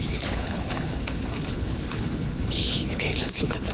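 Room noise: a steady low hum with scattered faint clicks, soft whispering or murmur, and a short hiss about three seconds in.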